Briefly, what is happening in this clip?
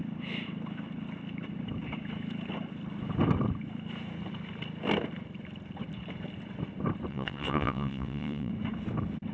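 Small motorboat's outboard motor running with a steady low hum, with water slapping and splashing against the hull in irregular louder bursts.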